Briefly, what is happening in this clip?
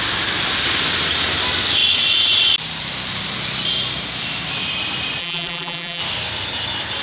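Busy street traffic running steadily.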